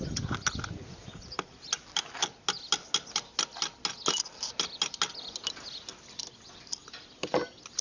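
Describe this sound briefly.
Metal clinking and clicking as truck air-compressor parts and hand tools are handled.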